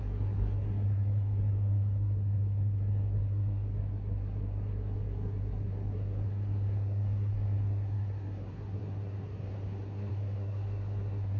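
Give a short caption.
The supercharged 6.2-litre Hemi V8 of a 2021 Ram 1500 TRX idling steadily with a low, even rumble.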